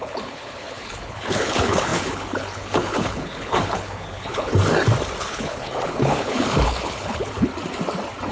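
Water splashing and sloshing around a small boat on a river, with irregular knocks and a few low thumps.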